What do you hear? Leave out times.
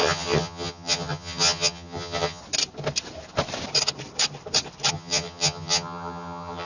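Wrench working the oil sump drain plug loose under a car.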